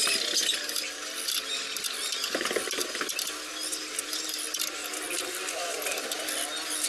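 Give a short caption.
Irregular metallic clicks and clinks of a hand spanner working the front fork bolts of a Honda EX5 Dream moped.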